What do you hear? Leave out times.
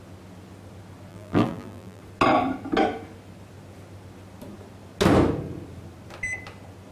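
LG microwave oven in use.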